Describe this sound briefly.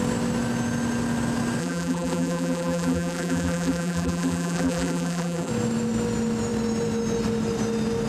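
Boeing 717 jet engines, Rolls-Royce BR715 turbofans, heard from inside the passenger cabin during the descent to landing.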